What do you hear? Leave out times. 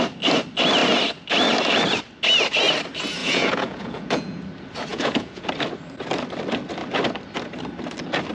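Drill spinning a hole saw through vinyl siding in stop-start bursts.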